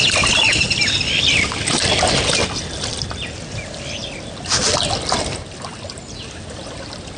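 Pond water sloshing and splashing as people wade through it and draw a mesh net, with a few louder splashes about two seconds in and again near the middle. Faint bird chirps in between.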